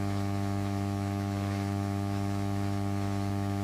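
Steady electrical mains hum: a low, even buzz with a ladder of overtones that holds at one level throughout, with nothing else over it.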